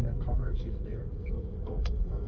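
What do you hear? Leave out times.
Steady low road and tyre rumble inside a moving Tesla's cabin, with a few faint knocks.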